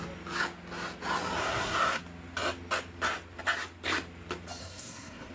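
Banana leaves rustling and rubbing as they are handled, in a string of short strokes with one longer rustle about a second in, over a low steady hum.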